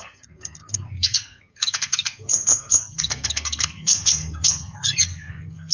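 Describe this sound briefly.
Caged male kolibri ninja sunbird singing nonstop: a busy, rambling stream of high-pitched chirps, fast trills and short whistles, with quick rising and falling slurs.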